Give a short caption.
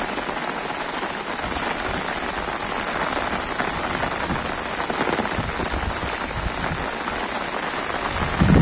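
Steady rain falling on leaves and a muddy dirt road.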